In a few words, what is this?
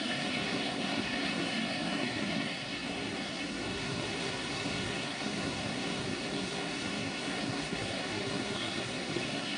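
waterfall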